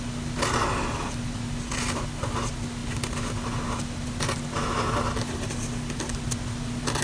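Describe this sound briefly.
Felt-tip marker drawing on thick watercolour paper.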